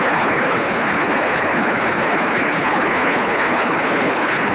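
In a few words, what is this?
river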